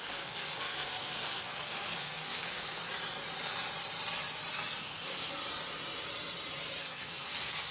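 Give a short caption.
A stone-flaming machine's gas torch burning with a loud, steady hiss as it plays its flame over a stone slab to give it a flamed finish.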